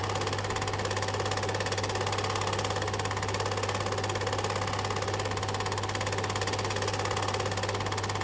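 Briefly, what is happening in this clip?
Film projector running: a steady motor hum with a fast, even mechanical clatter, unchanging throughout.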